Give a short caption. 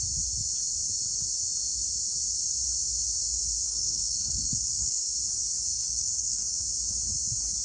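Dense insect chorus: a loud, steady, high-pitched shrilling.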